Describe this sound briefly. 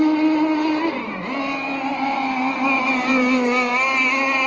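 Aeromarine Conquest Cat RC catamaran's CC Racing 260 two-stroke gas engine, a Zenoah-based motor breathing through a CC steel tuned pipe, running at high revs as the boat speeds across the water.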